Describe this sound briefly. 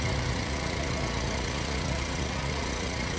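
A small motor running steadily with a low, even hum.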